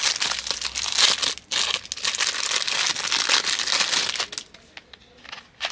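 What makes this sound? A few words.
plastic bag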